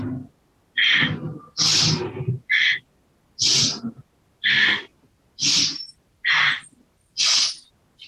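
A woman's quick audible breaths, in and out about once a second, each one short and sharp, paced to a repeated arm exercise.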